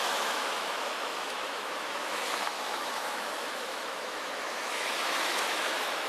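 Steady rushing hiss of street traffic on a wet road, mixed with a low-floor tram approaching along its track.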